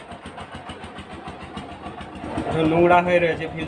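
An engine running nearby with a fast, even knocking beat. A voice calls out briefly about three seconds in.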